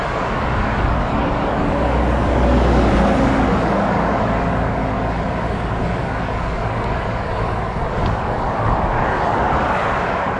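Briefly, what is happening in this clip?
Wind rushing over a camera microphone during a bicycle ride, with road noise.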